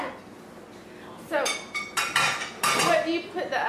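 Kitchen utensils and dishes clattering: one sharp clink at the start, then a run of ringing clinks and scrapes of metal against crockery and pans about halfway through.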